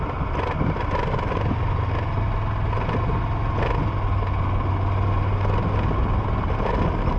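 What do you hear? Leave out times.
Honda CG 150 Fan motorcycle's single-cylinder engine running steadily under way on a rough dirt road, mixed with wind and road noise and a few sharp knocks from bumps.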